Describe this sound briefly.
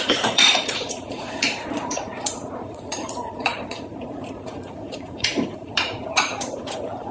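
Chopsticks clicking and tapping against porcelain rice bowls while two people eat, irregular light clinks throughout.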